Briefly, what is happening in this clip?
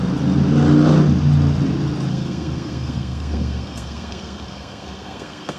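Liliput BR 01.10 model steam locomotive running past with its coaches.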